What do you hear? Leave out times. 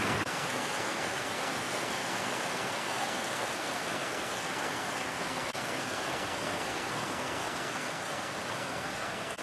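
Heavy rain pouring down in a steady, dense hiss.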